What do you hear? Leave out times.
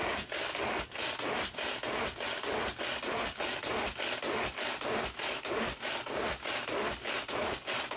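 Tupperware SuperSonic pull-cord chopper being worked fast, its blades whirring and churning a mix of partly frozen fruit, sugar, milk and cream into ice cream.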